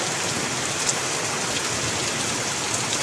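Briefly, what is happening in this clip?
Heavy downpour: a steady hiss of rain on grass and ground, with water streaming off a shed roof.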